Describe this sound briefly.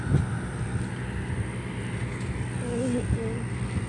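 A motor running steadily in the background, a low even drone.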